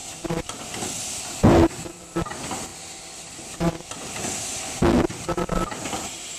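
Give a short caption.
Automatic foldable N95 mask machine running: a steady air hiss from its pneumatics.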